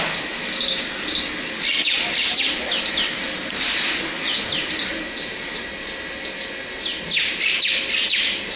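Small birds chirping: quick runs of short, falling chirps, one group about one and a half to two and a half seconds in and another near the end.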